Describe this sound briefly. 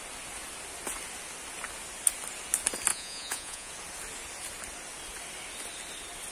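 Footsteps crunching and crackling on dry leaf litter.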